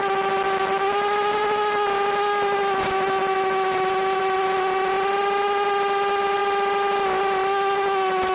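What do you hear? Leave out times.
OhMini FPV quadcopter's electric motors and propellers whining steadily in flight, the pitch dipping and rising slightly with throttle changes.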